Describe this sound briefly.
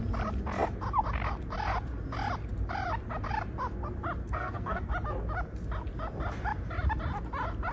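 Meerkats calling.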